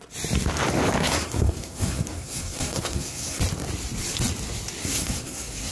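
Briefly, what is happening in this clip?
Rain pattering on a microvan's roof and windows, heard from inside the van.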